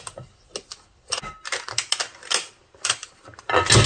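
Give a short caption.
Irregular clicks and knocks of a metal springform cake tin being handled on a ceramic plate as its side latch is worked open, with three louder knocks among them.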